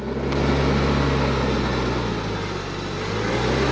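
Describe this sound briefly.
TYM T474 compact tractor's diesel engine running steadily as it pulls a land plane across dirt.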